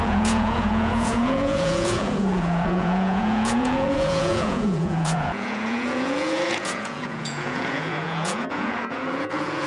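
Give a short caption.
Drift car's engine revving hard.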